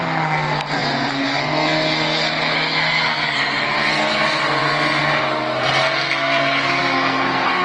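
Stock car engine running at race speed, its note wavering up and down in pitch as it goes through the turns.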